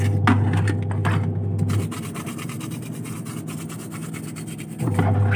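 An old toothbrush scrubbing rapidly back and forth over a plastic washing-machine lint filter box, the bristles rasping on the plastic grid. A low machine hum runs under it, stopping about one and a half seconds in and starting again near the end.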